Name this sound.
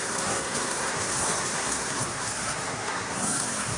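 rain and wind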